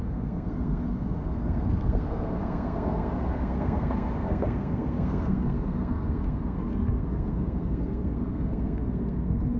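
Steady road and engine noise inside a moving car's cabin: a constant low rumble.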